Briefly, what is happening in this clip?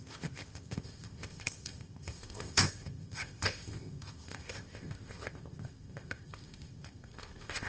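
Scattered sharp clicks, scrapes and small rattles of a rusted diecast model pickup being taken apart by gloved hands: the metal body and plastic chassis parts clicking and knocking against each other as they come loose, with soft glove rustling between.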